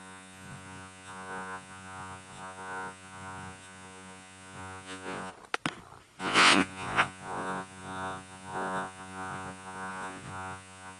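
Orange tabby cat purring softly and steadily in an even in-and-out rhythm. About five and a half seconds in, a sharp click and a short rustling burst, then another click, stand out over the purr.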